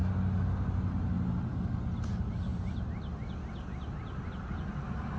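Steady low rumble of a motor vehicle engine, with a quick run of short, high bird chirps in the middle and a single click just after the start.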